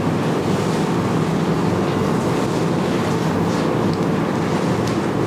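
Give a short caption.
A steady rushing noise with a faint low hum running under it.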